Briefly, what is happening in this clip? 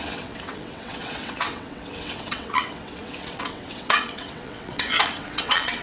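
Clinks and taps against an aluminium pot as washed rice is tipped from a bowl into boiling water, over a low steady hiss.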